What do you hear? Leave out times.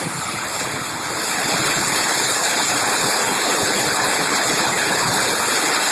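Car tyres running through standing floodwater on a parking lot, a steady rushing hiss of water spraying up under the car.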